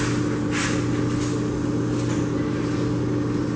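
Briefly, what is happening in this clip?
Steady low hum with a few faint, brief, soft hisses of seasoning being sprinkled onto raw beef chuck roasts.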